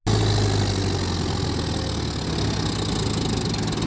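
Diesel tractor engine idling steadily, growing a little louder near the end.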